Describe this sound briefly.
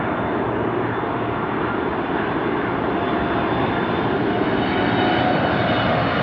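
Boeing 747-8F freighter's four GEnx jet engines on final approach, passing close by.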